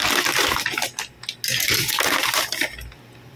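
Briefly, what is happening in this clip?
Clear plastic packaging bag crinkling as hands handle it and pull it open.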